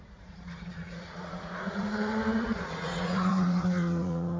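Rally car engine at high revs, driving past on a tarmac stage. It grows louder as the car approaches, peaks about three and a half seconds in, then falls in pitch as the car goes by.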